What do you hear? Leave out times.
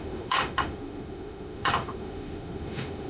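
Kitchen clatter of utensils and containers being handled.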